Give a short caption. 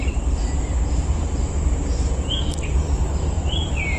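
A steady, high-pitched insect drone.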